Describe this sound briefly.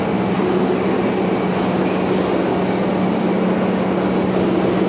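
Steady workshop machinery drone with a constant low hum and a faint high whine, unchanging throughout.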